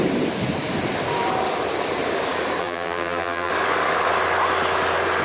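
Steady rushing noise of wind on the microphone while moving down a snowy ski slope, mixed with the hiss of sliding over snow, with a brief thump at the very start.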